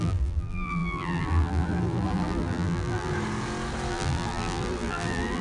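Small-block V8 of a 1977 Chevy C10 drift truck revving hard while its rear tires squeal and skid through a drift. A sharp tire squeal stands out about half a second in, and another comes near the end.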